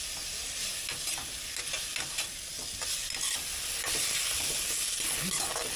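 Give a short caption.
Tomatoes sizzling in hot oil and spices in a non-stick wok, with a steady hiss. A spatula clicks and scrapes against the pan at uneven intervals as they are stirred.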